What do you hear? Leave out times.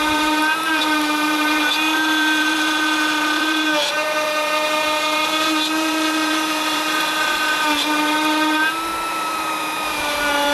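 Fox Alien trim router on a Masuter 3S desktop CNC, spinning a quarter-inch end mill as it mills a pocket in white oak. It gives a steady high whine.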